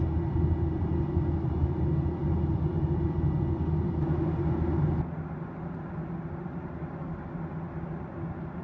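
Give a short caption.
Steady cabin noise of a Boeing 737-800's CFM56-7B jet engines and airflow during the climb, heard from inside the cabin, with a faint high whine.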